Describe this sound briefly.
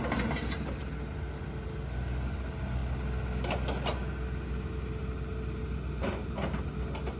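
Hitachi ZX210LC-3 excavator's diesel engine running steadily while the boom, arm and upper structure are worked.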